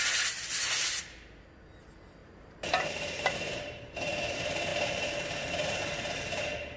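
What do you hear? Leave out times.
Socket wrench working a drain bolt under a tractor's oil pan, with bursts of rapid rattling clicks, metal scrapes and a few sharp clanks.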